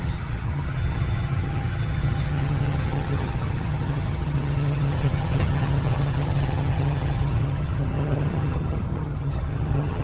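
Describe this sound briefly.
Bus's diesel engine and road noise heard from inside the driver's cabin while driving.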